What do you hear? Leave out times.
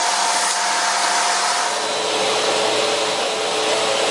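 Small table saw switched on.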